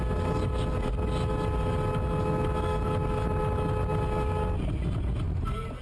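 Car horn held in one long blast of about five seconds, cutting off near the end, over the steady low rumble of engine and road noise inside a moving car.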